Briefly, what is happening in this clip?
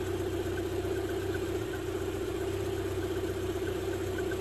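Land Rover Freelander 1.8-litre four-cylinder petrol engine held at raised revs.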